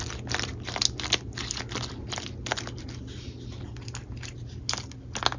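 A serving utensil pushing and spreading a thick pasta-and-meat mixture in a disposable aluminium foil pan: faint, irregular scraping, squishing and crinkling of the foil.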